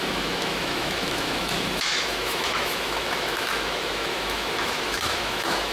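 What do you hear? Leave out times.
Steady fan noise with about five sharp plastic clicks and knocks.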